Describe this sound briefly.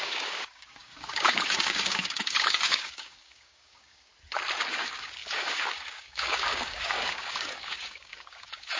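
Water gushing from a pipe and splashing onto stone paving.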